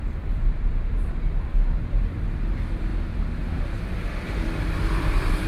Taipei, Taiwan - In the track below
In the track below, By the sound of trains, Traffic Sound, Binaural recordings, Zoom H4n+ Soundman OKM II
Datong District, Taipei City, Taiwan, 20 January, 17:44